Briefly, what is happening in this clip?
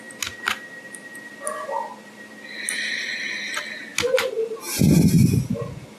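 Computer mouse clicks and keyboard key presses at an irregular pace during desk work, with a brief low thud.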